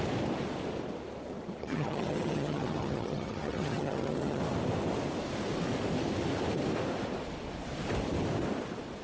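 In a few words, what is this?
ocean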